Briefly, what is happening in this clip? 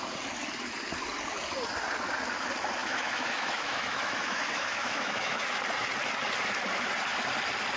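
Small creek spilling over a rock ledge in a little waterfall.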